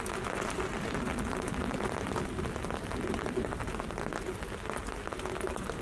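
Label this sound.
hatchet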